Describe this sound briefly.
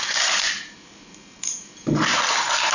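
Small plastic toy accessories being handled and set down on a marble floor.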